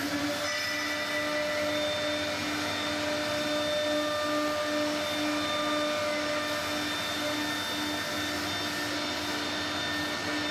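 Three-spindle CNC router running, its air-cooled spindles whining steadily as the bits cut into a wooden board, over a steady hum. A pitch rises right at the start and falls away near the end.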